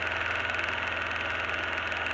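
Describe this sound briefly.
Diamond DA20 light aircraft's piston engine and propeller running with a steady drone, heard from inside the cockpit.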